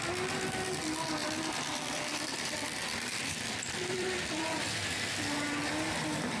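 Small DC model steam tram locomotive running along the track, its motor and gears whirring steadily with fast fine clicking from the wheels on the rails. A few faint held tones of changing pitch sound in the background.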